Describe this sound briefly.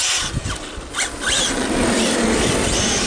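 Radio-controlled car running across asphalt: its motor whines up and down in pitch and its tyres rumble, the sound swelling and fading several times as it passes close and drives away.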